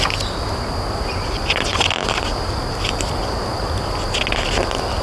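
Glossy book pages being turned by hand, a series of short paper rustles and flaps, the loudest and longest about two seconds in. A faint steady high tone runs underneath.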